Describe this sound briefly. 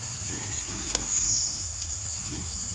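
Steady high-pitched insect drone in two even tones over a low rumble.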